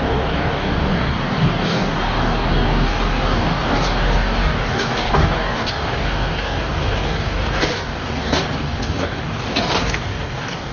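Road traffic: a car drives past close by with a low engine and tyre rumble building to about halfway through, and a second car passes near the end, over steady vehicle noise with a few light knocks and clicks.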